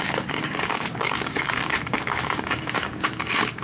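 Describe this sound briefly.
Foil trading-card pack wrapper being torn open and crinkled by hand.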